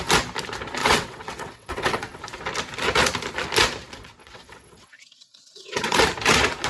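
Paper grocery bag being torn open at its sealed, taped top: irregular crinkling and tearing of stiff paper with sharp crackles. It pauses briefly about two-thirds through, then starts again.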